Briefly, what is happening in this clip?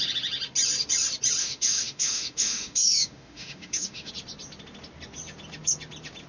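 Caged male sunbird singing in long runs of rapid, high-pitched twittering trills, broken by short pauses.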